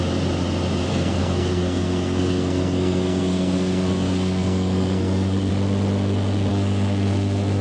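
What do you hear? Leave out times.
Light aircraft's propeller engine running steadily in flight, heard inside the cabin as a constant low drone with an even rush of air.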